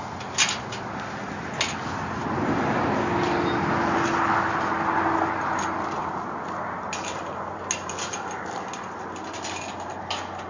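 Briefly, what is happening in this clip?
Metal pipe farm gate clanking and rattling as it is handled.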